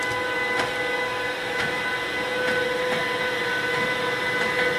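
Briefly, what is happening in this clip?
British Rail Class 92 electric locomotive running light past at low speed, its traction equipment giving a steady whine of several tones over a rumble that grows louder as it comes alongside.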